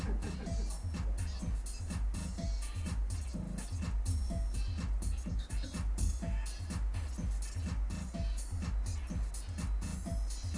carl stone playing ielectribe
愛知 豊田 ielectribe
16 June 2010, ~23:00